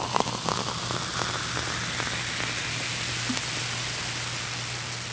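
Beer running from a stainless draft tap into a pint glass: a steady hiss of the stream filling the glass.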